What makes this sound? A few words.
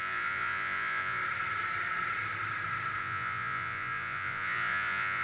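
snowmobile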